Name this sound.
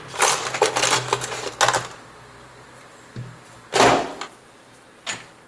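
tool handling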